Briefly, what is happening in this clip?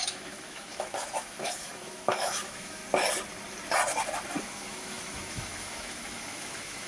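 Chicken karahi frying and sizzling steadily in a black iron karahi over a high gas flame. A metal spoon scrapes and clinks against the pan at irregular moments as the chicken and tomatoes are stirred.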